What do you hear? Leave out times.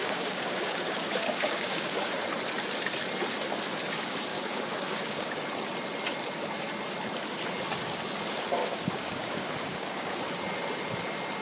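Water trickling and running steadily through an aquaponics system's tanks and pipes.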